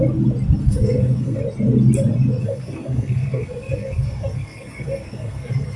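A low, muffled murmur of students' voices reciting quietly in the room, away from the microphone.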